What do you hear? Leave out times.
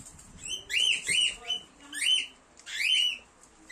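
Young cockatiel giving quick runs of short, rising chirping calls, the repeated food-begging calls of a hand-fed chick at feeding time.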